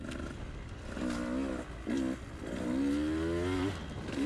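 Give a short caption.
Husqvarna two-stroke enduro dirt bike being ridden off-road, its engine revving up and falling back over and over, with scattered clattering knocks throughout.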